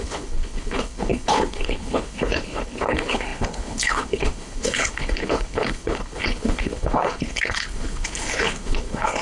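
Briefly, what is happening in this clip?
Close-miked eating of Hong Kong egg waffles: repeated bites and chewing, with many short crisp crunches.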